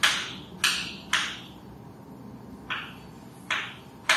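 Chalk writing on a chalkboard: about six short strokes of the chalk against the board, irregularly spaced, with a pause of about a second and a half near the middle.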